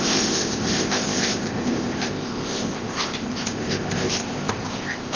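Handling noise: light scratchy rustles and small irregular clicks from hands on the camera and the laptop, over a faint steady low hum.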